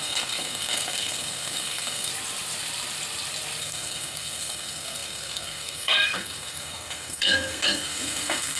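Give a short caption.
Green chillies and whole spices sizzling in hot oil in an aluminium kadai.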